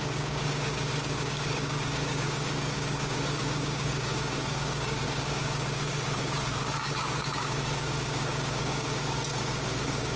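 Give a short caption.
Car engine running steadily while its alternator is used as a stick welder's power supply, under the hiss and crackle of the welding arc.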